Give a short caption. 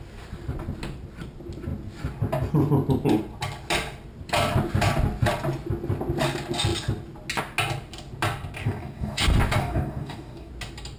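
Hand socket wrench clicking and metal clinking on the crankcase-cover bolts of a Honda-clone single-cylinder engine as they are loosened, in irregular bursts.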